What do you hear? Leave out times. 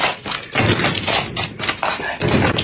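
Noodle slurping and chewing in many short bursts: hot-and-sour sweet potato vermicelli being sucked up from bowls of broth.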